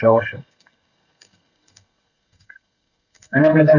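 Brief snatches of a voice at the start and again near the end, with dead silence between them, cut off suddenly as if gated, broken only by one faint click about two seconds in.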